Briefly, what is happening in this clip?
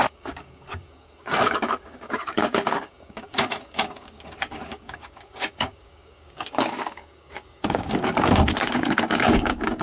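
Handling noise from a boxed pair of action figures: irregular clicks and taps of hard plastic.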